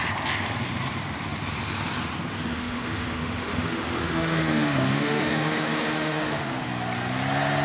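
Quad bike (ATV) ploughing through a shallow river: a rush of splashing water, with its engine note coming through about two seconds in as it climbs out onto the gravel bank. The revs dip and rise twice.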